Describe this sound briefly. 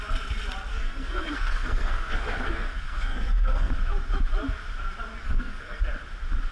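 Heavy rumble and knocking of handling on a body-worn camera during a rappel down a wet slot canyon, over a steady rush of running water.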